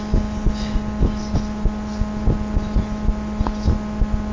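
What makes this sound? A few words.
hum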